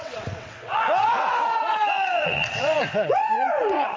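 Several men shouting and calling out over one another during a hockey game, loud from about a second in, with a few low knocks of stick or puck before that.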